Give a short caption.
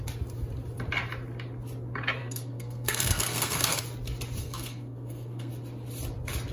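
Tarot cards being shuffled and handled: bursts of quick papery clicking.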